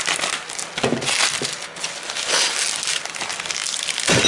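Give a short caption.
Bubble wrap being handled and pulled open by hand, a dense run of crinkling and crackling.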